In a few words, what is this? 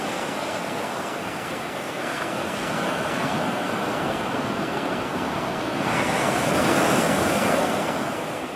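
ocean surf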